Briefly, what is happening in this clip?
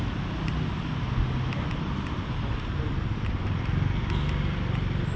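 City street traffic: motor vehicle engines running steadily close by over a constant street hum.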